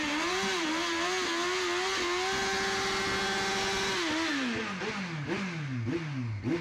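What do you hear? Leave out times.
Yamaha YZF-R1's inline-four engine held at high revs in a stationary rear-wheel burnout, the rear tyre spinning and squealing on concrete.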